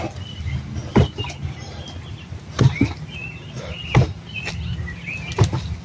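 A body bumping against a tree trunk: a series of thuds about every one and a half seconds, the loudest about two and a half seconds in, one of them doubled. Birds chirp faintly in the background.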